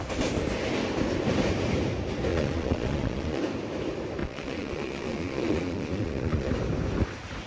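Passenger train running across a steel truss bridge, heard from beside the coach window: a steady, dense rail noise that eases off near the end.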